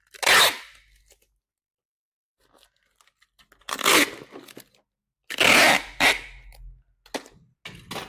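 Cardboard and plastic packaging being handled: five short crinkling, crunching bursts with pauses between them, the loudest about five and a half seconds in.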